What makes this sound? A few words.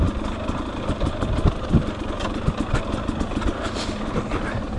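dirt bike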